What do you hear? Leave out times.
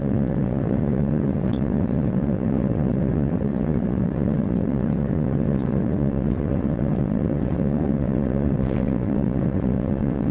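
Cabin noise of an Airbus A320-211 on its take-off roll and lift-off, with the CFM56 engines at take-off thrust. It is heard from inside the cabin as a steady, loud, low rumble with a faint steady drone on top.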